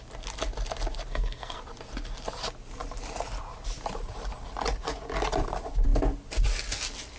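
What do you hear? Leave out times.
A box of baseball card packs being opened by hand: wrapper and cardboard crinkling and tearing in irregular bursts, and the packs sliding against each other.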